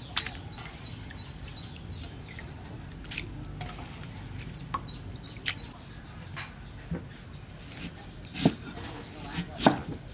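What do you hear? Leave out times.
Water sloshing and dripping as raw chicken pieces are rinsed by hand in a metal bowl and drained.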